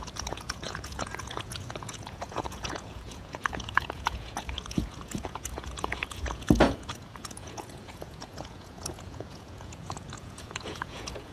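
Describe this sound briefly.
A dog eating from a wooden bowl close to the microphone: steady wet chewing and biting with many small clicks and crackles. One louder knock comes late on.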